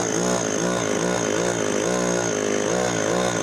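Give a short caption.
Stihl chainsaw running while cutting into the base of an areca palm stump, its engine pitch rising and falling under load.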